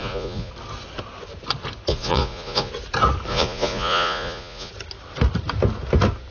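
Scattered clicks, taps and light rattles of hands working plastic trim, clips and wiring connectors while prising a control unit out from under a car dashboard, with a sharper knock near the end.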